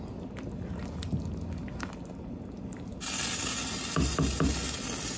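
Wooden spoon stirring a pot of simmering tortellini soup: a wet, squelching stir with a hiss. About three and a half seconds in come three quick knocks, the loudest sounds.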